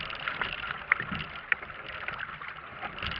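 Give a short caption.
Steady rush of water rippling and gurgling along a moving kayak's hull, with scattered small clicks and knocks.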